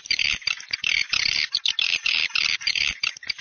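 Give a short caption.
Swiftlet lure call ("tarik senja" track): a dense, rapid chatter of short, high chirps and twitters from recorded edible-nest swiftlets, played to draw swiftlets into a bird house.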